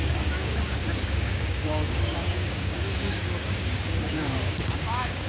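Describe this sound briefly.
Volleyball being struck by players' hands.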